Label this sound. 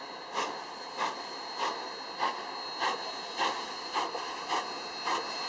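steam locomotive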